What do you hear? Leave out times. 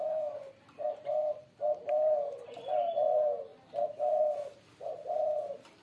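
Spotted dove (derkuku) cooing.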